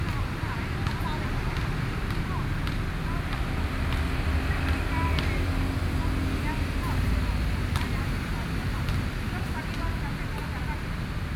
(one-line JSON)
{"title": "Taoying Rd., Taoyuan City - In the park", "date": "2013-09-11 07:44:00", "description": "in the Park, Traffic Noise, Woman talking, Play basketball, Sony PCM D50 + Soundman OKM II", "latitude": "24.99", "longitude": "121.32", "altitude": "97", "timezone": "Asia/Taipei"}